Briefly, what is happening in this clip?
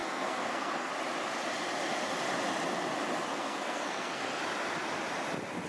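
Sea surf breaking and washing up a sandy beach on a choppy sea, a steady rushing wash, with wind.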